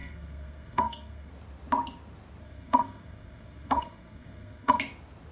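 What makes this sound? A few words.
dripping tap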